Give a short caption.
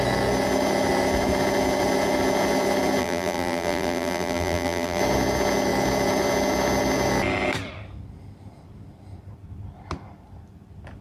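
Dremel rotary tool running steadily, spinning a brass clock wheel by its arbor while the pivot is polished against 3000-grit silicon carbide paper; a whine with several steady tones.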